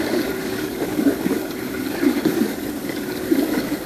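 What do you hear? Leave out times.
A double-bladed kayak paddle dipping and pulling through calm water, with uneven splashes and water gurgling against the plastic hull of a sit-on-top kayak.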